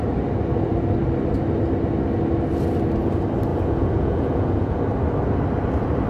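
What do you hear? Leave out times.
Steady road and engine noise inside a moving car.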